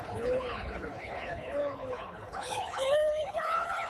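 A small group of young people's voices talking and laughing over one another, rising into louder shouts about two and a half seconds in, with general chatter behind.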